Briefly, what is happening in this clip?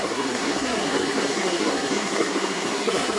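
Electric stand mixer (dough-kneading machine) switched on and running, kneading flour, sugar and salt into a dough as water is added. It gives a steady motor hum at one constant pitch.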